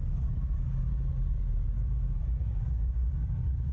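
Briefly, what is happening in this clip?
Motor vehicle engine running steadily while driving: a loud, continuous low drone.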